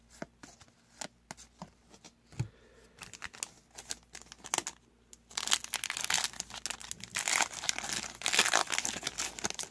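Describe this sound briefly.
Trading cards handled with scattered light clicks.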